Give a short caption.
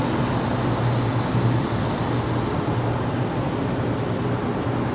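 Industrial exhaust fan running steadily: a constant rush of air over a low hum.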